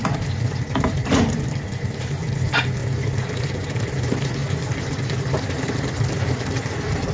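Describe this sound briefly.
Tomato-based stew simmering in a wok.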